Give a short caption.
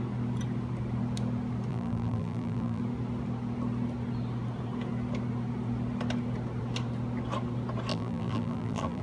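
Hand rivet nut tool setting a rivet nut into sheet metal.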